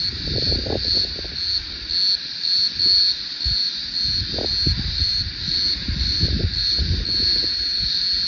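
Insects trilling steadily at a high pitch with a slight pulse, over irregular gusts of wind buffeting the microphone.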